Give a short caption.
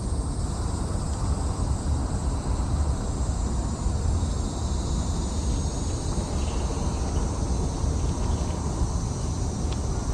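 A steady, high-pitched chorus of insects, with a low rumble underneath and a few faint clicks.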